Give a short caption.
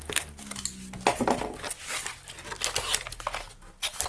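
Packaging being opened by hand: a cardboard box slit and its flaps opened with scattered light clicks and scrapes.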